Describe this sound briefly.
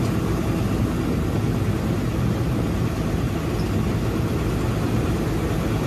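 46-year-old Leyland bus diesel engine running steadily under its cowl beside the driver as the bus drives, heard from inside the cabin.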